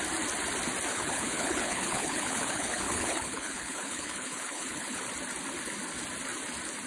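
Water running down a wet rock face in a small cascade: a faint, steady rushing and splashing. It drops a little in level about halfway through and fades out at the end.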